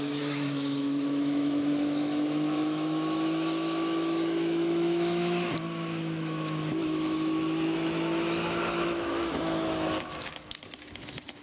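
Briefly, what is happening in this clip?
Traffic on the road: a motor vehicle's engine accelerating.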